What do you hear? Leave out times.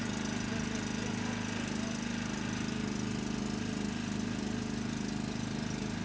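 An engine starting.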